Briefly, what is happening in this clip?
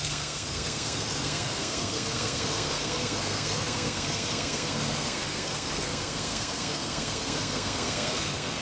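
Motherboard crushing and sorting line running: a steady din of motors, blower fans and conveyors.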